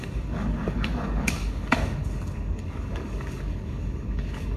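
Small plastic plant pots being handled and potting soil pressed down by hand: scattered light clicks and taps, two sharper clicks about one and a half to two seconds in, over a steady low background rumble.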